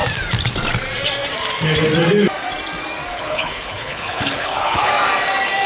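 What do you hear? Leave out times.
Basketball game sound in an arena: a ball bouncing on the hardwood court and short sharp knocks from play, over steady crowd voices.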